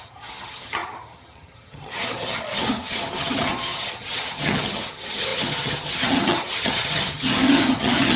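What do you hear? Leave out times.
Paint roller rolling paint onto wooden board-and-batten boards: a sticky rubbing in repeated back-and-forth strokes.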